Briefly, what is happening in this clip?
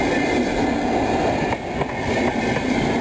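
Sr1 electric locomotive and its InterCity coaches running past at close range, the wheels on the rails making a steady loud noise.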